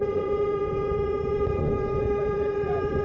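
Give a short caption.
Car horn sounding in two long steady blasts.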